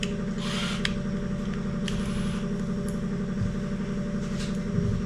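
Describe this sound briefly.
A few short rustles and faint clicks of wires and a spade connector being handled and pushed onto a capacitor terminal, over a steady low hum.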